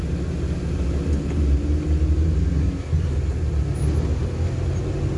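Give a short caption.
Off-road 4x4 engine running at low revs with a steady rumble as the vehicle crawls a muddy dirt trail.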